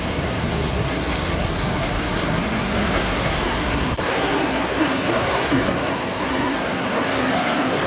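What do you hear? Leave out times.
Heavily loaded tandem-axle diesel trucks climbing a steep bend, their engines labouring under the weight at steady revs.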